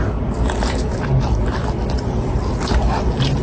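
Close-up mouth sounds of a person biting and chewing cheesy bread, with small wet clicks and smacks.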